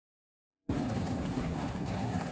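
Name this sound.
race car engine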